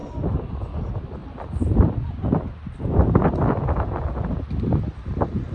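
Wind buffeting the microphone in irregular gusts, a low rumble with louder surges.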